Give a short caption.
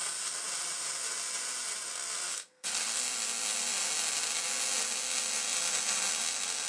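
MIG welder arc sizzling as weld beads are run on steel plate.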